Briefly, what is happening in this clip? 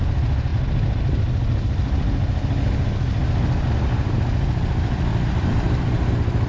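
Off-road vehicles' engines running as they ford a shallow muddy creek, with a steady low rumble throughout.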